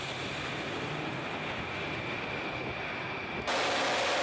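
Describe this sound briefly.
E-2C Hawkeye's turboprop engines running with a steady propeller drone.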